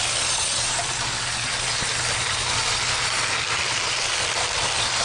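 Two battery-powered Lego trains running on plastic track: a steady whir from their motors and wheels rolling along the rails, with one light click about two seconds in. The older white train's motor is the noisier; the newer Powered Up motor runs quieter.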